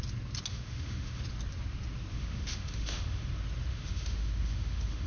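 Wind buffeting the microphone, giving a steady, fluttering low rumble that grows a little stronger near the end, with a few light clicks.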